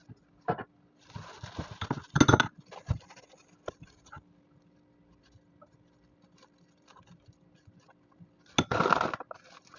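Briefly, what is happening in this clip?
Intermittent rustling and crinkling of disposable plastic food gloves as hands handle soft bread rolls, with a few sharp clinks of a plate or bowl. A faint steady low hum runs underneath.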